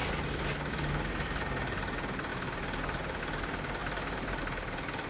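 Diesel truck engine running low and steady, with a deep hum under an even rumble.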